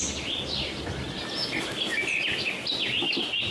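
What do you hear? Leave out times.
Birds chirping and singing, many quick whistled notes sliding up and down, coming and going in waves.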